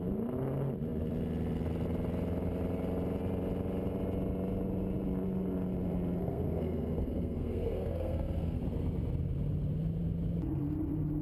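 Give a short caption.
The Ack Attack streamliner's twin turbocharged Suzuki Hayabusa engines running hard on a land speed record run, heard from the cockpit.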